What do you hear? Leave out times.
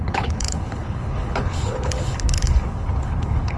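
Irregular metallic clicks and clinks from a hand ratchet and steel bolts as the handlebar mount bolts are fitted and tightened, some clicks coming in quick runs. A steady low rumble runs underneath.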